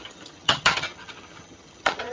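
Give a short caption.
Crackling and sharp clicks from a roll of Mentos being unwrapped by hand, in a few separate bursts.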